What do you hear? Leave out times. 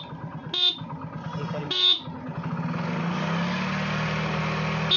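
Hero Splendor Plus motorcycle idling with a steady low hum.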